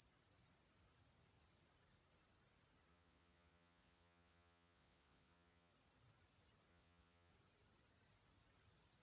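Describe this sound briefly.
Insects chirring in a steady, high-pitched drone that never breaks.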